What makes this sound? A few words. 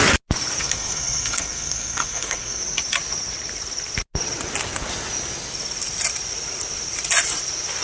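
insect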